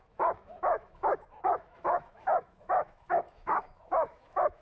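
Dog barking in a steady, even rhythm, about two to three barks a second.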